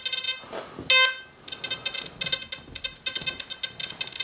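XP Deus metal detector's remote speaker chattering: a rapid, irregular run of short beeps at several pitches, with one louder beep about a second in. The chatter is false signals from the noisy 11-inch coil at default settings, enough to mask faint targets.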